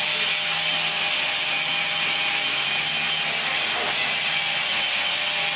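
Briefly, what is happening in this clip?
A manual milling machine's 6 mm four-flute high-speed-steel end mill slots galvanised steel pipe at full depth, a steady hum with several steady tones.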